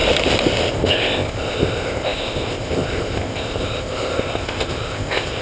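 Footsteps and rustling through long grass and brush as the camera wearer walks, with faint scattered clicks of gear and vegetation over a steady low hiss.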